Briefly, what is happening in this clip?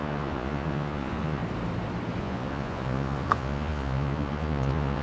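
Distant road traffic as a steady background rumble.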